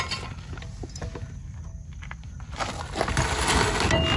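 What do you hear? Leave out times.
Floor jack being worked to lift a car by its pinch weld.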